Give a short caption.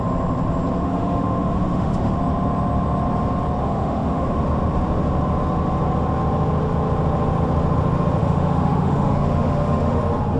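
MAN NL 263 low-floor city bus driving, its six-cylinder diesel engine running steadily with a drivetrain whine that slowly climbs in pitch.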